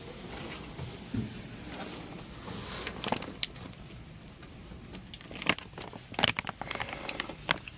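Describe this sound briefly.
Hand tool work on the boat.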